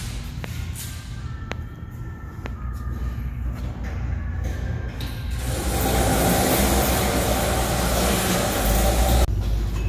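A low steady workshop hum with three faint ticks about a second apart. About halfway in, a loud hiss of rushing air starts, holds steady, then cuts off suddenly near the end.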